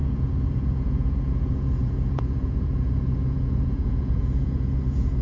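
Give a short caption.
Steady low rumble of a car driving along, engine and road noise heard from inside the cabin.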